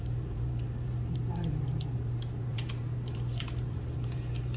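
Crinkly candy-bar wrapper being tugged and twisted as it is struggled open, giving irregular short crackles and clicks over a steady low hum.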